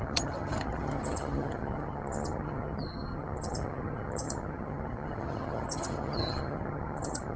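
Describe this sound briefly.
Small wild tits calling.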